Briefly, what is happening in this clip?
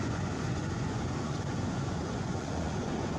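Motor traffic passing by.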